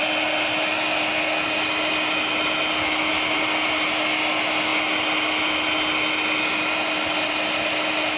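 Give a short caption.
Craft embossing heat gun blowing steadily: a fan whir with a low steady hum, melting a layer of extra-thick embossing powder.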